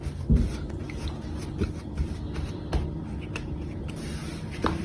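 Hands pressing and stretching pizza dough flat on a semolina-dusted metal board: faint soft patting and rustling, with a few light knocks.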